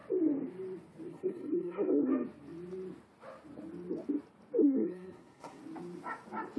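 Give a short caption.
Several domestic pigeons cooing, one low call after another with calls overlapping.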